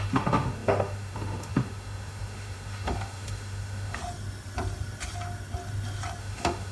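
Whole spices (cloves, star anise, cinnamon) sizzling in hot oil in a non-stick wok, with a slotted spatula tapping and scraping the pan as they are stirred. A steady low hum runs underneath.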